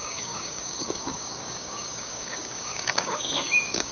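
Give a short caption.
Night insects, crickets, chirring in a steady high-pitched chorus.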